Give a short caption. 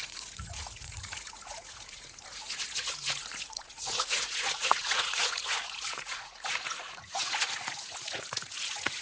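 Water running from a hose over a sturgeon's skin and dripping off, with a scouring pad rubbing the skin.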